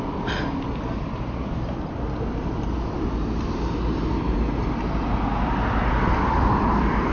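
Steady road noise from a bicycle riding along a busy road: rumble of wind on the microphone mixed with passing car traffic. A single sharp click about half a second in.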